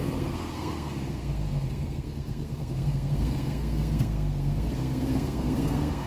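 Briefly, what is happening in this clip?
Volkswagen Golf GTI Mk2 16v's 16-valve four-cylinder engine, with Bosch K-Jetronic injection, running as the car drives slowly.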